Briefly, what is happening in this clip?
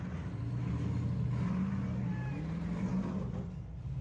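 Ultra4 rock-racing car's engine revving hard in repeated bursts, pitch rising and falling as it is throttled over boulders.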